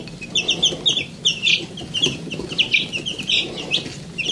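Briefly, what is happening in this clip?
A brood of chicken chicks peeping without a break, many short high peeps overlapping.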